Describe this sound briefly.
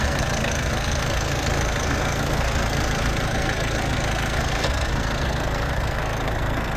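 Opel Mokka's 1.7 CDTI four-cylinder turbodiesel engine idling steadily, heard close up in the open engine bay, with a few brief low thumps.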